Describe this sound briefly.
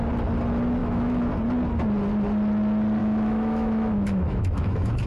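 Rally car's engine heard from inside the cabin at stage speed on gravel, loud throughout, its note held high for long stretches and dipping briefly and climbing again many times as the driver shifts and lifts for corners, with constant tyre and gravel noise underneath.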